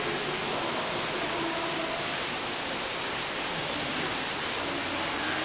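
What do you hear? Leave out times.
Steady rushing background noise of an indoor rainforest hall, with a faint thin high tone coming and going.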